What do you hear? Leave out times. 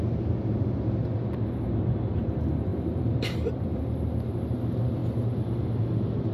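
Steady low drone of engine and road noise heard from inside a car in slow, dense highway traffic.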